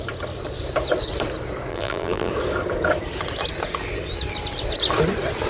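Small birds chirping in short bursts, with soft clicks and rustling from gloved hands pushing wires into a plastic electrical junction box.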